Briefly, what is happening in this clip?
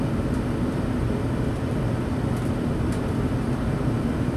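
Steady low hum and hiss of room background noise, unchanging throughout.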